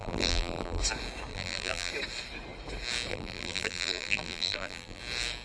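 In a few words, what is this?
explosion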